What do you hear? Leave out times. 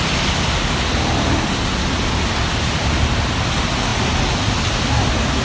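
Steady hiss of rain and of car tyres passing on a wet road.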